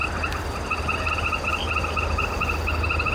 Sound effects > Animals
Birds and frogs
birds, forest, frogs, nature, toads